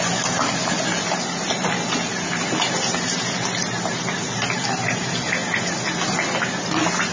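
Mathri deep-frying gently in oil on a medium-low flame: a faint steady sizzle with scattered small pops and ticks, and one sharper click near the end.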